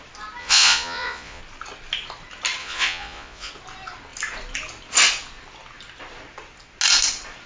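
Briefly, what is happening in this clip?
A person sucking cooked snails out of their shells and eating with their hands: sharp, wet slurps and mouth smacks at irregular intervals, over a dozen of them.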